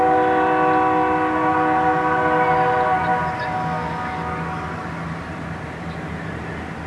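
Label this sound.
train horn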